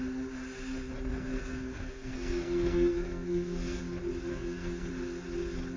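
Motorboat engine droning steadily as the boat runs at speed through choppy sea, its note shifting a little partway through, with a constant hiss of wind and spray over the hull.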